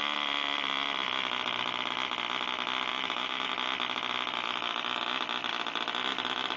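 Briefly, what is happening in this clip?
Mills 1.3 cc two-stroke model diesel engine running under load with its propeller.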